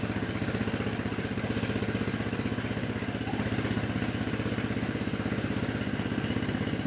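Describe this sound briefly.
Large engine-driven corn sheller running steadily under load while corn is fed into it: an even engine hum with the dense noise of the shelling machinery over it.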